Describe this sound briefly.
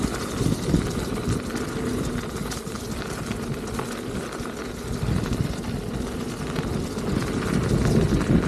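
Wind buffeting the microphone of a camera on a moving electric unicycle: a steady low rumble of rushing air that swells and eases a few times.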